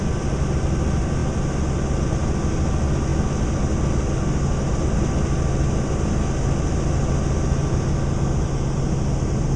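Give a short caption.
Helicopter flying, heard from inside the cabin: a loud, steady low drone of engine and rotor.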